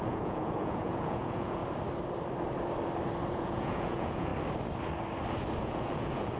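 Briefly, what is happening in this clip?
Boat's outboard motor running steadily underway, with wind buffeting the microphone.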